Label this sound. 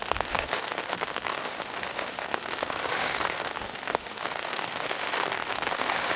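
rain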